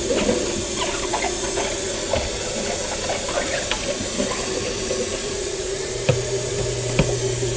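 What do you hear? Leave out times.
Kitchen tap running into a stainless steel sink as a cup is rinsed by hand under the stream.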